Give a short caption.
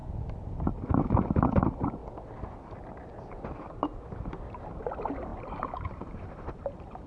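Handling noise of a spinning rod and reel in an inflatable kayak.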